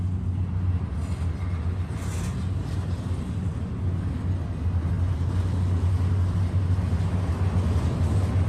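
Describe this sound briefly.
Double-stack intermodal container well cars rolling past close by: a steady, loud rumble and clatter of steel wheels on the rails, with a few brief high-pitched squeals from the wheels.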